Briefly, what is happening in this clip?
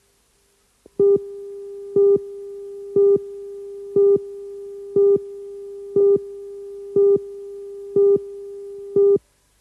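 Countdown leader tone from a broadcast commercial tape.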